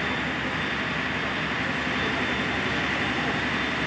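A fire truck's engine running steadily, a loud even drone with a fast low pulsing underneath.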